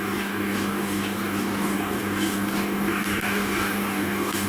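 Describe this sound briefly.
A knife scoring the fat cap of a sous-vide-cooked porterhouse steak on a wooden cutting board: quiet slicing with a few soft knocks, over a steady low hum.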